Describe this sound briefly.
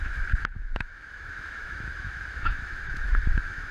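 Stream water sloshing and gurgling at water level, over a steady high buzz.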